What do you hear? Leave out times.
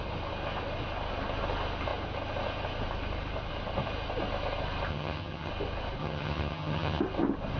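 Outboard motor running steadily at trolling speed, with a few light clicks.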